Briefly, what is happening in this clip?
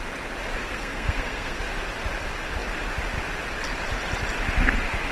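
Flowing creek water rushing steadily over a riffle, with occasional short low thumps.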